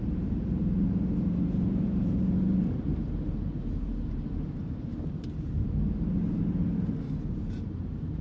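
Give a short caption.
Road noise inside a moving car: a steady low hum and rumble from the engine and tyres on a wet winter road, its pitch shifting a few times as the car changes speed.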